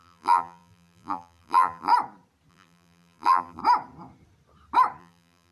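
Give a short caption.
Miniature pinscher barking repeatedly.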